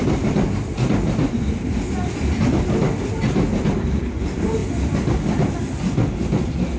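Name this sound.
subway train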